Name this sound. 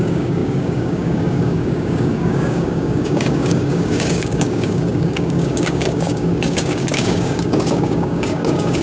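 plastic packaging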